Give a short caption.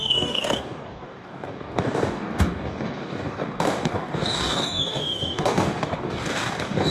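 New Year's Eve fireworks.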